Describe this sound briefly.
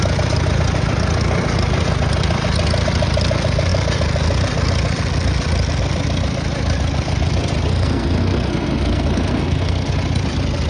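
Farmall B tractor's four-cylinder engine idling steadily at an even, unchanging speed.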